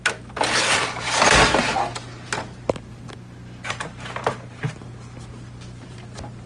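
General Electric VG-7910 VHS recorder with its cover off, trying to play a tape: a steady low hum with scattered mechanical clicks and clunks. A loud rushing noise with a sharp knock comes about a second in.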